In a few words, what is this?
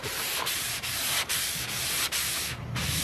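sandpaper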